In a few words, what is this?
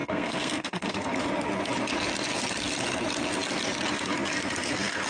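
tissue paper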